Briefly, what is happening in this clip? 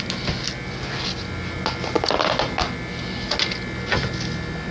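Handling noise as a blue plastic cup and a metal pan of mealworms in bran are moved about on a counter tray.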